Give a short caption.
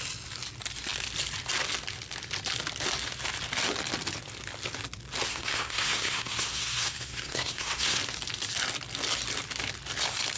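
Foil trading-card pack wrappers being torn open and crinkled by hand, in a long run of uneven crackling.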